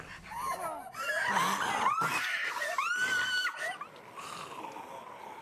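A person screaming and crying out in distress during a struggle, the cries wavering up and down, with a long high scream about three seconds in; the voice dies away after about four seconds.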